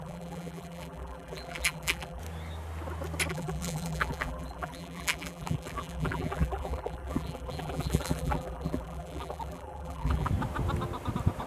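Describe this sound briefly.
Chickens clucking.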